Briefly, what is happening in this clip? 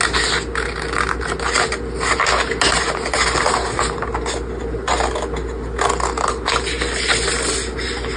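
Craft scissors cutting through paper.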